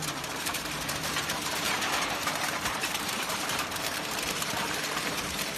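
Automatic aluminium can baler compacting used beverage cans: a dense, continuous crackling and crunching of aluminium cans being crushed, with the machine's motor running underneath.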